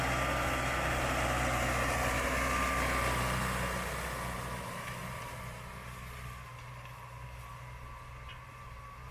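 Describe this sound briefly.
Tractor engine running under load as it pulls a Gregoire Besson Normandie 2500 short disc harrow through the soil.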